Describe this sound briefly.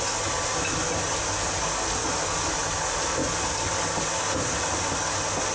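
Steady hiss throughout.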